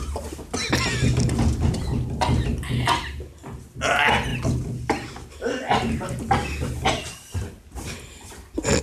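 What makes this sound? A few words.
coughing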